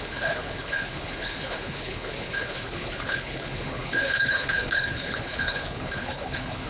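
Small metal bells clinking in short, irregular rings, bunching up and loudest about four to five seconds in, like bells on passing livestock, over a steady low background rumble.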